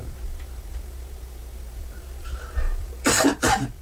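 A man coughing: a quick run of three short, loud coughs about three seconds in.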